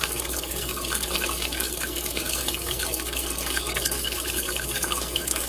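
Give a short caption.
Aquarium aeration: a column of air bubbles churning the surface of the tank, a steady trickling, splashing wash of water with a steady low hum underneath.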